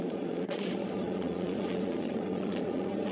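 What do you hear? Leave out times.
A steady low hum.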